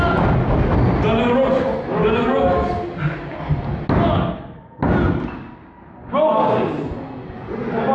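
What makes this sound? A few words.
wrestling ring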